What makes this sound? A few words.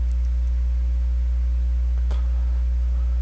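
electrical hum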